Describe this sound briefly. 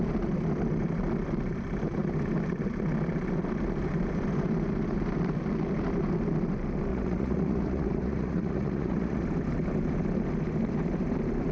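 A motorbike riding along a city highway: steady engine hum under loud, unbroken wind and road noise on the microphone.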